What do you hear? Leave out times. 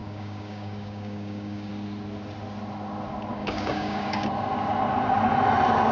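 Car engine running with a steady low hum, heard from inside the cabin.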